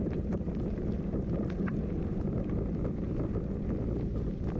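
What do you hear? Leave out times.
Wind buffeting the microphone in a steady low rumble, as while riding along on an e-bike.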